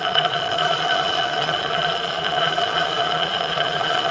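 Electric disc sander running while a steel knife blade is held against its wet, freshly changed wet/dry abrasive paper. It makes a steady whine over a grinding hiss, and the sound cuts off suddenly at the very end.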